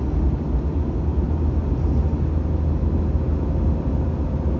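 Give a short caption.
Mitsubishi Debonair car driving along a road, with steady engine and tyre noise.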